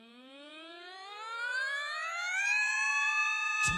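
Voices imitating a siren: a wail that slides steadily up in pitch and swells for nearly three seconds, then holds as a steady chord. A single thump near the end.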